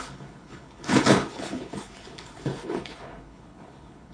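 Cardboard shipping box being handled: a few short scrapes and knocks, the loudest about a second in.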